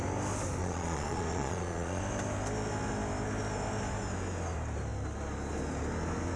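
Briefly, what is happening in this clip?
ATV (quad bike) engine running under throttle while riding a rough dirt track.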